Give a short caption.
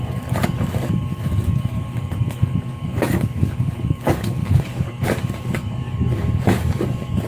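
Plastic packaging and bubble wrap crinkling and crackling as a parcel is unwrapped by hand.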